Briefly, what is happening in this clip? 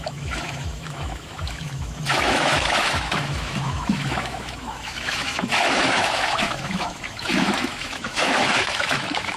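Muddy ditch water being bailed out with a plastic bucket.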